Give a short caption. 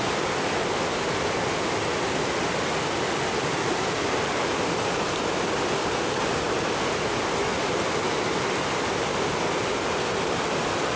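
A flash-flooded creek rushing steadily: a small creek swollen by heavy downpours into a wide, fast torrent of floodwater.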